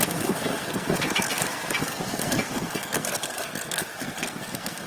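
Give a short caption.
Wind rushing and buffeting over the microphone of a camera carried along at cycling speed, with scattered light rattling clicks and the sound of car traffic on the road alongside.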